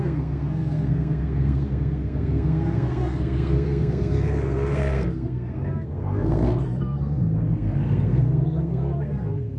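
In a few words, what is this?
UTV engine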